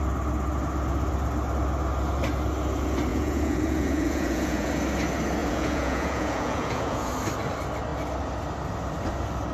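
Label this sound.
diesel train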